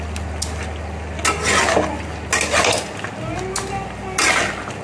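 Flat metal spatula scraping and knocking against a metal kadai as cut vegetables are stirred and mixed with green chilli paste, in a run of separate scrapes.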